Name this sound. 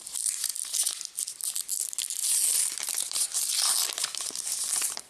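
pack wrapper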